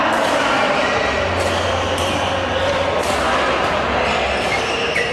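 Badminton rackets striking the shuttlecock in a rally, sharp hits at uneven spacing about once a second, the sharpest near the end, over the general chatter of players in the hall.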